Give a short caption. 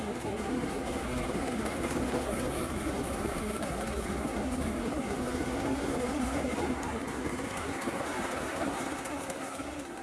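ČSD class T 678.0 diesel locomotive running, its engine steady with a low rumble as it rolls slowly past on station tracks.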